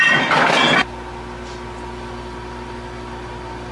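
Refrigerator door dispenser filling a stainless-steel water bottle, a loud clattering rush that cuts off suddenly about a second in. A faint steady hum follows.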